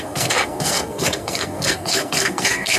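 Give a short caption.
Stone pestle grinding a wet red chili-spice paste in a stone mortar: gritty stone-on-stone rubbing strokes that come in quick runs with pauses between.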